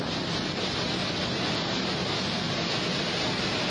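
Floodwater rushing out of an open dam spillway gate and falling down the dam face: a steady, even rush of water that neither rises nor breaks.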